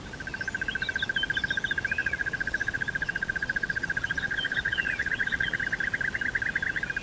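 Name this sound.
birds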